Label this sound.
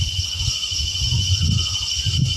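insects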